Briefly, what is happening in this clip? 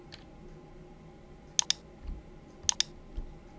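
Computer mouse clicks and keyboard key presses: sharp clicks in four pairs.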